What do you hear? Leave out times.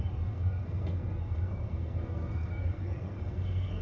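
Steady low rumbling hum of railway-station machinery, heard from a moving escalator beside an electric train standing at the platform.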